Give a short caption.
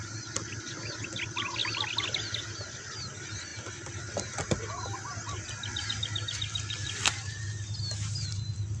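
Small birds chirping, with quick repeated trilling runs throughout, over a steady low rumble.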